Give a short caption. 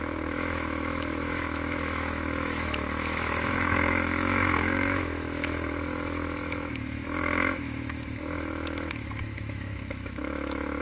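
ATV engine running as the quad rides along a wet dirt trail, with clattering from the machine over the rough ground.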